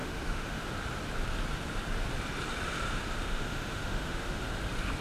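Small surf washing up onto a sandy beach, a steady hiss of breaking water with wind rumbling on the microphone.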